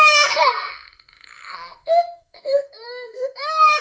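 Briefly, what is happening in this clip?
Baby crying in wailing bursts.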